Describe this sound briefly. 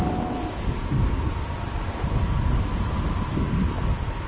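Wind noise from the airflow of a tandem paraglider flight buffeting an action camera's microphone: a steady low rumble.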